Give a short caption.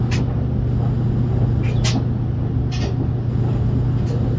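Gold pan being worked in a tub of muddy water, with a few short splashes and drips, over a steady low hum.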